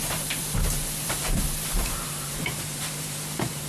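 Handling noise: about five soft, irregular knocks and clicks as a plastic CD jewel case is moved about and brought up close, over a faint steady low hum.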